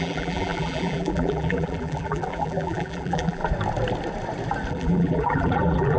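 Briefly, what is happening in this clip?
Scuba diver's regulator breathing underwater, over a steady watery noise.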